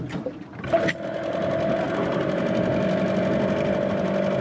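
Small two-stroke outboard motor starting up about a second in, then running at a steady idle of about 730 rpm in neutral. The owner thinks this idle speed is low and suspects it is why the engine stalls at idle.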